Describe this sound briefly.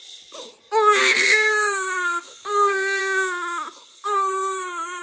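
A newborn baby crying.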